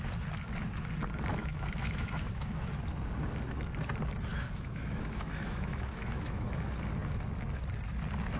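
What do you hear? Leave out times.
Wind rushing over the microphone and tyres on a dirt trail during a fast mountain-bike descent, with scattered knocks and rattles from the bike over rough ground.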